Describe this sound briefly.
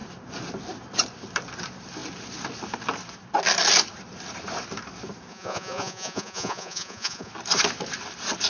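Backpack straps and buckles being handled and adjusted: irregular rustling, scraping and sharp clicks in bursts.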